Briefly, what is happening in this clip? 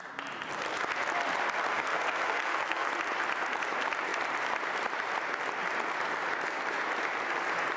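Wedding congregation applauding.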